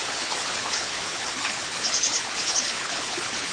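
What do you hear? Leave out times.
Stream water rushing steadily over rocks, with short high bird chirps now and then.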